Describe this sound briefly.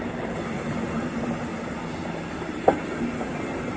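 Double-deck passenger coaches of a regional train rolling past.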